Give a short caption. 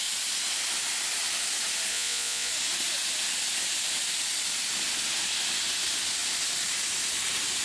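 Beyer Peacock 2-4-0 tank engine No.13 Kissack's safety valves blowing off.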